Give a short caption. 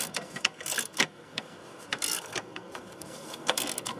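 Hand tools working bolts: a ratchet clicking in short irregular runs, with metal tools clinking against the fittings as the bolts are threaded back in and tightened.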